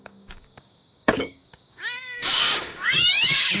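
A house cat meowing: a short meow about two seconds in, a loud hissy burst right after it, then a longer meow that rises and falls in pitch near the end. A couple of sharp clicks come before the first meow.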